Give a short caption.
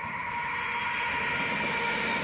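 BNSF freight train passing close by.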